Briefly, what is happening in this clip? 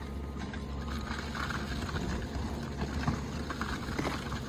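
Diesel engine of a Volvo EC60E compact excavator running steadily.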